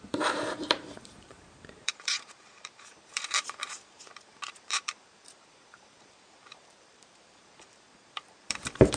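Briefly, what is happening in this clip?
Crinkling and rustling of a small paper instruction leaflet, along with the light clicks and scrapes of little plastic surprise-egg toy parts being handled and fitted together.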